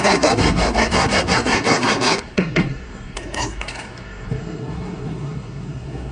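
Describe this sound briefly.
Hand file rasping back and forth on a metal ring band braced against a wooden bench pin.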